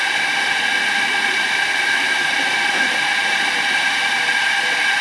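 Steady hiss of steam from a live-steam model locomotive standing in steam, with a few steady whistling tones in it and no chuffing.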